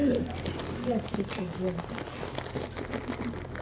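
Homeopathic medicine packaging being handled at a table: soft crinkling with many small clicks as the pills are sorted out, under faint murmuring voices.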